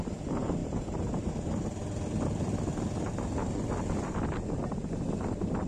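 Motorcycle engine running as the bike is ridden at low speed, with wind noise on the microphone.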